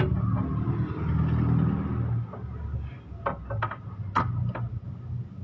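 A low engine rumble that weakens about two seconds in, with several sharp metallic clicks from work on a car's front suspension.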